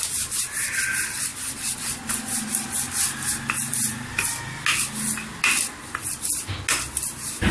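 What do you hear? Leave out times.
Wooden rolling pin rolling out paratha dough on a floured counter: a faint, rapid rubbing, stroke after stroke.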